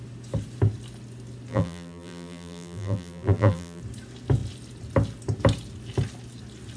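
A silicone spatula mixing a thick salmon and cream cheese filling in a stainless steel bowl. It makes irregular sharp knocks against the bowl, about one every half second to second, over a low steady hum.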